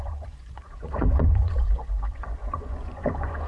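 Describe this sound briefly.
Kayak paddle strokes.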